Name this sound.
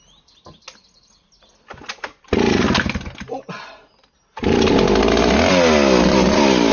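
chainsaw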